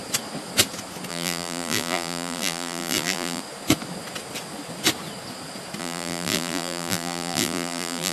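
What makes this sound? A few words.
wood knocking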